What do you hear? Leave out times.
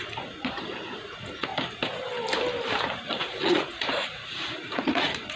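Close-up eating sounds: chewing and mouth smacking, with fingers pressing and gathering rice on a plate, heard as a string of short clicks and taps.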